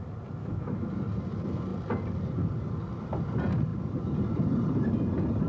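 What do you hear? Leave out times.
Stanier Class 8F 2-8-0 steam locomotive moving slowly.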